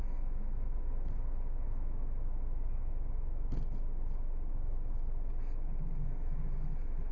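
Steady low rumble and hiss of background noise inside a car's cabin, with a faint click about four seconds in.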